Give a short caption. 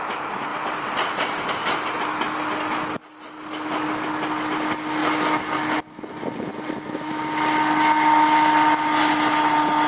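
GO Transit passenger train passing: bilevel coaches rolling by.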